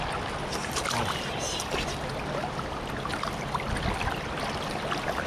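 Steady rushing noise of flowing river water, with a few faint clicks.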